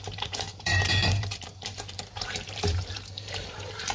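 Wooden spoon stirring diced raw chicken into a thick tomato masala in a large pot: wet squelching with spoon knocks and scrapes against the pot, loudest about a second in.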